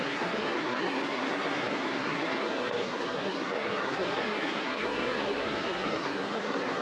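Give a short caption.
Steady rush of a flowing creek.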